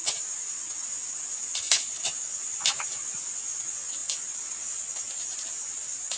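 Firewood burning in a wood stove, crackling with about eight sharp pops scattered over several seconds, over a steady high-pitched insect drone.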